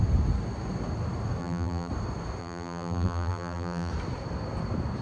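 Steady outdoor background noise: a low rumble of vehicle traffic with wind buffeting the microphone, and a faint high-pitched steady whine.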